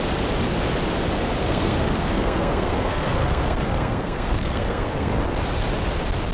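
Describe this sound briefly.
Heavy wind buffeting on a helmet camera's microphone during a fast ski descent, mixed with skis running over groomed snow.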